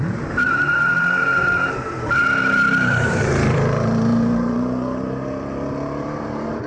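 Pontiac GTO's V8 accelerating hard past, with a brief break near two seconds in as it shifts gear and a high steady squeal over the first few seconds. The engine note then drops as it goes by and fades away.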